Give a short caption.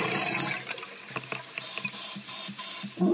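Scuba diver breathing on an open-circuit regulator underwater.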